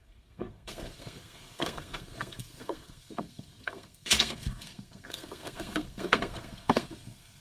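Irregular knocks, taps and rustles of wood and bamboo being handled at a fire hearth on a bamboo floor, starting about half a second in, with a few louder knocks among softer ones.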